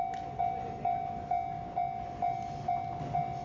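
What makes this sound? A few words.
level crossing bell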